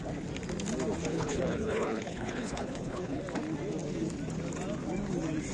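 Indistinct talking from people close by, with a laugh at the start; no other sound stands out above the voices.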